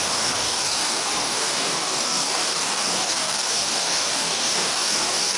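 A waterfall pouring down a rock face into a plunge pool: a steady, even rush of falling water.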